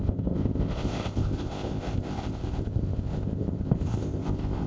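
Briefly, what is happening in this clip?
Heavy-haul truck's diesel engine running steadily under load as it slowly pulls a multi-axle trailer with a heavy load, with wind buffeting the microphone.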